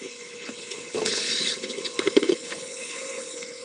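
Cordless drill briefly driving a screw into a metal mounting bracket, a short burst about a second in, followed by a few clicks and knocks as the tool and bracket are handled. A faint steady hum runs underneath.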